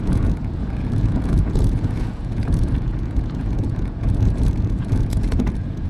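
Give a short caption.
Mountain bike being ridden: a steady low rumble of wind on the microphone and tyres rolling over the trail.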